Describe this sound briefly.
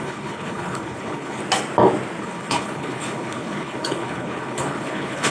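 Metal spoons clinking and scraping against a plastic bowl as a toddler feeds herself rice: scattered short clicks.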